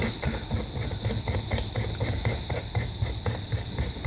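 Metal vape atomizer being screwed by hand onto a 510 threaded connector, with faint, irregular small clicks and scrapes of the threads and fittings.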